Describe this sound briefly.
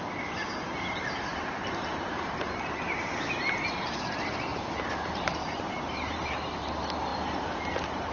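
Outdoor ambience of birds chirping and calling now and then over a steady background hiss.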